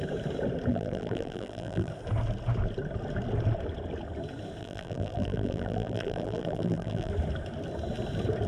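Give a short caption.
Underwater ambient noise picked up by a camera in a waterproof housing.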